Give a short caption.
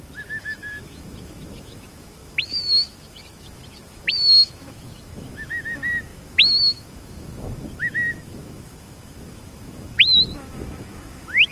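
Sheepdog handler's whistle commands to a working border collie, steering it on the sheep: a long run of sharp, high whistled notes.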